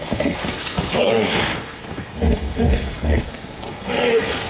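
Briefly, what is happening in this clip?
Night sounds of hippos and young lions.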